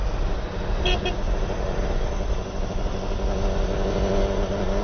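Motorcycle riding at speed, wind noise on the microphone over the engine, with a horn beeping twice briefly about a second in. From about two seconds in the engine's steady tone comes through more clearly.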